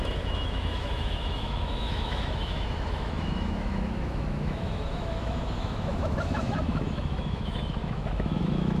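Triumph Tiger 900 Rally Pro's three-cylinder engine running while riding in slow city traffic, heard from the rider's seat as a loud, steady low rumble, with other traffic around.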